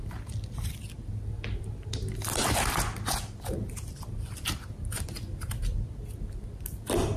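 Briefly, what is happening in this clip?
Soft slime being squeezed, stretched and pulled apart by hand, giving irregular sticky crackling and tearing sounds, with a few louder bursts scattered through.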